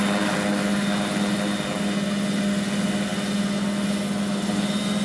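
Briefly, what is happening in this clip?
Radio-controlled scale model helicopter flying: a steady machine sound made of several held tones, with a thin high whine on top.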